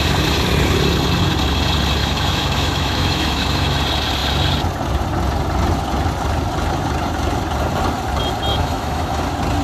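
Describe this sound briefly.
Diesel engine of a small tracked farm tractor running steadily.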